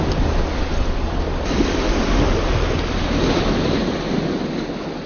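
Small waves washing onto a sandy shore, with wind buffeting the microphone; the wind rumble drops away about four seconds in and the wash fades near the end.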